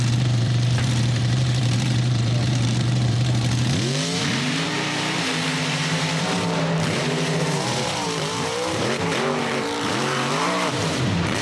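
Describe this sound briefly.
Mega truck engines at full throttle.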